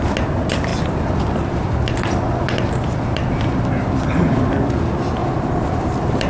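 Outdoor field ambience with scattered sharp clicks and taps, a few bunched together near the end.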